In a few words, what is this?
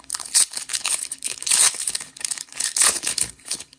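card pack wrapper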